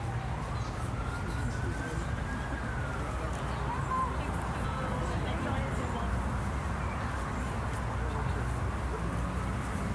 Avenue de la Gare, Goussainville, France - Site 4. Le Crould. chemin. 2
Ateliers Parcours commente Ambiances Avec les habitants de Goussainville le Vieux Village. Hyacinthe s'Imagine. Topoï. Alexia Sellaoui Segal, Ingenieur du son
June 2018